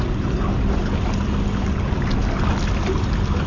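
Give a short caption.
Harbour waterside ambience: wind on the microphone and water lapping at the pier rocks, over a steady low drone, with a few small splashy clicks.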